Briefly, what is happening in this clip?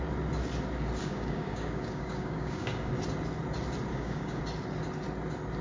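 A steady low hum of room noise, with faint soft ticks and rustles from gloved hands arranging lettuce and herbs on rice paper.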